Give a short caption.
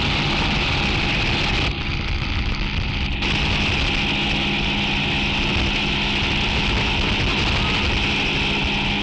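Motorboat engine running steadily at speed, heard from aboard, under a constant rushing hiss from the churning wake and the air going by.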